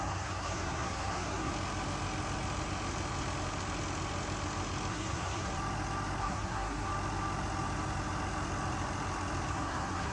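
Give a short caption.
Fiat 480 tractor's three-cylinder diesel engine running steadily under load, driving a wheat thresher, with the thresher's own machinery hum.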